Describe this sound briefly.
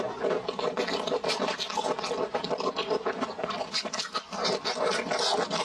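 Close-miked chewing of crumb-coated fried skewers: a dense, irregular stream of crunching crackles with wet mouth sounds.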